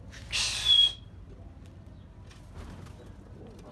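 A short burst of pigeon wing-flapping, about half a second in and lasting under a second, ending in a brief high squeak.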